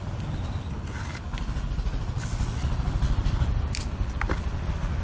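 A low background rumble grows steadily louder. Near the end come a couple of light clicks as a marker pen is set down on the concrete floor.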